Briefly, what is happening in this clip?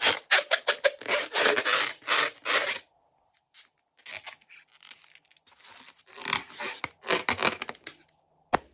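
Scraping, rubbing and crackling as hands handle a rubber balloon and loose plastic sequins, in two dense stretches.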